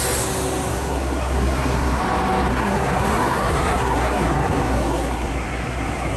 Sound effects > Vehicles
Sun Dec 21 2025 (6)
highway, road, truck